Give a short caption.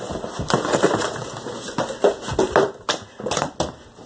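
Irregular knocks, thuds and clatters at an uneven pace, some sharp and loud, with softer handling noise between them.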